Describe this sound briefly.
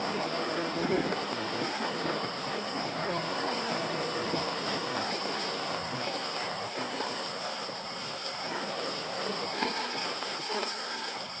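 River rapids.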